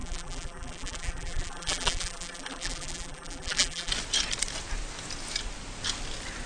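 Small metal-tined hand rake scratching through wood-chip mulch: a series of short, irregular scrapes and rustles as the chips are raked back.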